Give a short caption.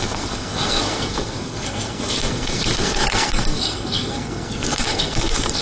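Paper pages of a bound ledger rustling and flicking as it is leafed through, in several short bursts, with a few faint bird chirps.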